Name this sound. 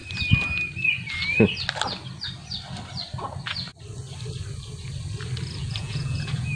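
animal calls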